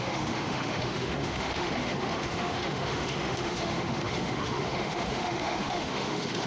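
Steady rain, with rainwater pouring off the roof and splashing onto wet concrete.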